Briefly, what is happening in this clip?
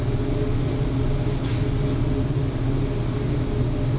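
Steady low hum of meeting-room background noise, in the manner of ventilation or an electrical hum, with a couple of faint clicks.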